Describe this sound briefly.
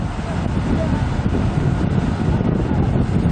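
A 4x4's engine running with a steady low rumble.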